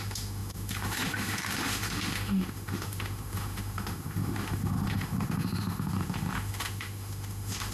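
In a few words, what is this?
piping bag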